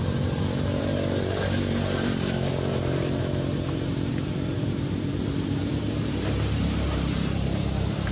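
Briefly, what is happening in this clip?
A motor engine running steadily.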